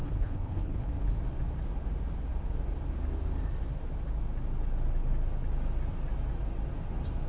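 Steady low engine rumble and street traffic noise picked up by a car dashcam's built-in microphone.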